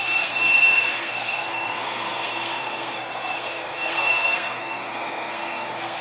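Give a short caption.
Handheld hair dryer running steadily, blowing wet acrylic paint across a canvas, with a thin high whine over the rush of air. Its level swells and falls several times.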